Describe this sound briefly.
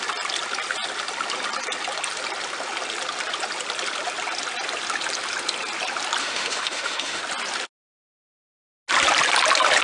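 Small creek running.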